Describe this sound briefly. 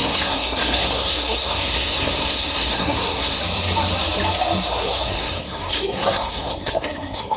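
Kitchen tap running onto a whole raw chicken being rinsed by hand, the water splashing into a plastic basin below.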